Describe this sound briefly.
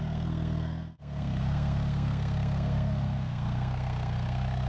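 ATV engine running under load, its note rising and dipping with the throttle.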